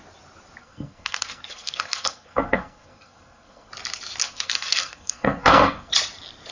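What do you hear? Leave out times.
Foil trading-card pack wrappers crinkling and tearing in several bursts.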